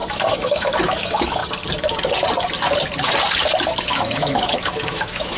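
Water splashing and trickling as fish are rinsed and rubbed by hand on the ribbed board of a concrete washbasin, with a pour of water from a bowl about three seconds in, the loudest part.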